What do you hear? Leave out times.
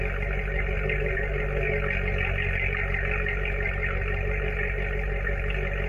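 Supercharged Corvette C7 V8 idling steadily, heard from the exhaust tips.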